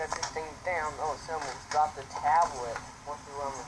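Speech playing back from a phone's small speaker: a quieter, higher-pitched voice in short phrases, thin and distant next to a voice in the room.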